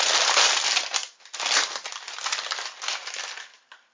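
Plastic potato-chip bag crinkling loudly as it is pulled open and a chip is taken out: one long rustle in the first second, then several shorter crinkles.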